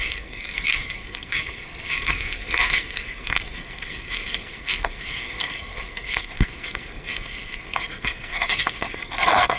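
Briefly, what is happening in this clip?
Dry leaf litter and twigs rustling and crunching under someone moving through the woods, with scattered sharp snaps and clicks.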